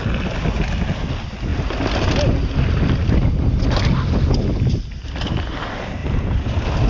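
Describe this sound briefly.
Wind rushing over the microphone of a camera riding along on a mountain bike descending a rocky downhill trail, with scattered rattles and knocks from the bike going over stones.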